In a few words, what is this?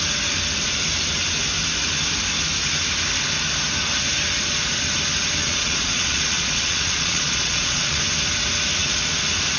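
hiss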